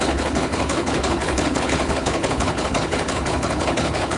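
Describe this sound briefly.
CNY E900 computerized embroidery machine stitching steadily, its needle making a rapid, even clatter. This is a test run after repair with a new power supply and inner rotary hook, and the machine is running normally.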